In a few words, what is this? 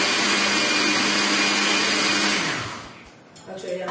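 blender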